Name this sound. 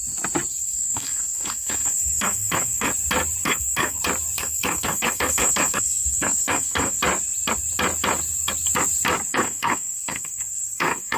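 wood chopping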